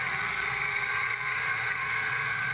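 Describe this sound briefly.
Sport bike engine at high revs heard from onboard at track speed, its pitch climbing and falling with throttle, gear changes and braking through the corners.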